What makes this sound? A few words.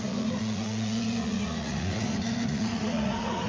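car burnout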